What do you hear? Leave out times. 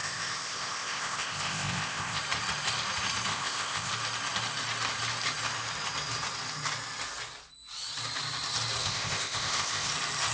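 The electric motors and gear drivetrain of a LEGO Technic 6x6 truck model running under load as its wheels churn through a pile of dried beans, with a dense clatter of small clicks.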